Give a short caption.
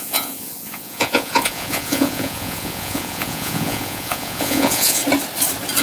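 Oil sizzling as cauliflower pakodas deep-fry in a kadai, with sharp clinks and scrapes of a metal slotted spoon against the pan and a steel bowl as the fritters are lifted out.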